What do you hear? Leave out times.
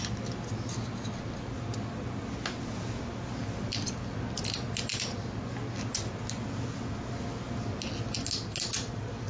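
Small metal clicks and clinks as aluminium robot-kit beams, a bracket, screws and nuts are handled and fitted together by hand, coming in scattered clusters over a low steady hum.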